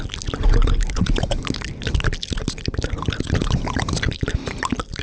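Close-miked ASMR mouth sounds: many quick wet clicks and soft, unintelligible whispering right at the microphone, with a low thump about a second in.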